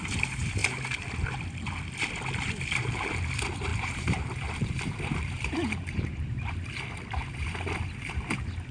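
Footsteps splashing and squelching irregularly through shallow water and mud, over a steady low rumble.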